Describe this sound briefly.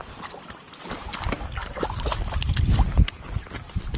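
A hooked brown trout being reeled in on a spinning rod and netted: water splashing and sloshing, with many sharp clicks and knocks of reel and tackle handling.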